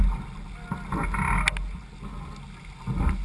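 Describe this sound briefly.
Water washing and slapping along the hull of a Laser 4000 sailing dinghy under way.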